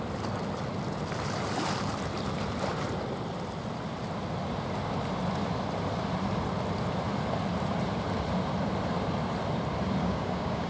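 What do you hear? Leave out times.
Water rushing and splashing along the hull of a small aggregates carrier passing close, over a low steady rumble, with wind gusting on the microphone now and then.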